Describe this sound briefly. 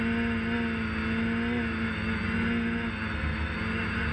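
DJI Phantom quadcopter's motors and propellers buzzing steadily, picked up by the camera mounted on the drone itself. The pitch wavers slightly as the motors change speed.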